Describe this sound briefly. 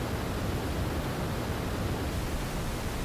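Steady pink noise test signal, the original unfiltered reference, an even hiss spread across the whole range from deep lows to the top.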